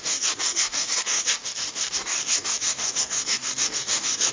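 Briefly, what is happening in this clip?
Gloved hand rubbing caked soil and rust off a corroded, freshly dug-up pistol: a string of separate scraping strokes.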